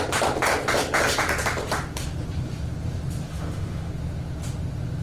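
Small audience applauding, dying away about two seconds in, leaving a low steady hum.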